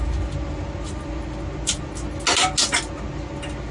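A quick cluster of sharp plastic clicks and clatters about two and a half seconds in, from the plates of a manual capsule-filling machine being handled, over a steady low hum.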